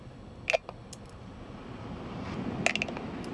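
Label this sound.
surf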